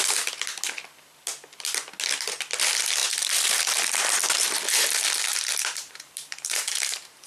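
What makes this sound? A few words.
plastic bag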